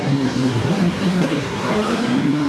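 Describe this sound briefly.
Rally cars driven hard past one after another, their engines revving up and dropping again and again through gear changes and lifts for corners.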